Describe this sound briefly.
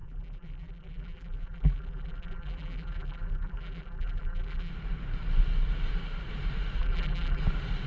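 Helmet-cam audio of a mountain bike riding a dirt trail: wind buffeting the microphone over the rumble of tyres and bike on the ground, fading in from silence and growing louder.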